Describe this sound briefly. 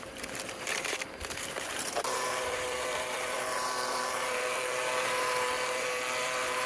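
Dyson DC33 upright vacuum cleaner running over bare dirt: a steady motor whine under loud crackling and rattling as soil and grit are sucked through the head and cyclone.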